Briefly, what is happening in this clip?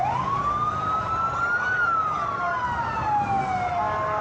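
A police siren sounds one wail over crowd noise.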